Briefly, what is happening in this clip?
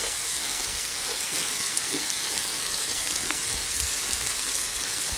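Frying pan of ground pork and vegetables sizzling steadily on a wood-fired clay stove: an even frying hiss.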